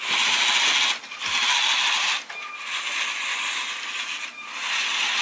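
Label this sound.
toy robot motor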